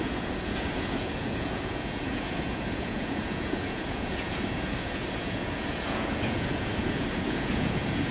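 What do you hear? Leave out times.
Empty CSX coal hopper cars rolling past on the rails: a steady rumble of wheels on track with a thin steady wheel squeal and scattered high squeaks.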